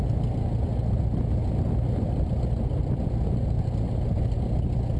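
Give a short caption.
Cessna 172's piston engine and propeller running steadily while the plane taxis, heard up close from outside under the wing.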